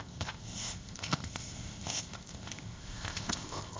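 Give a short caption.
Cats eating dry kibble from a bowl: irregular small crunches and clicks of chewing.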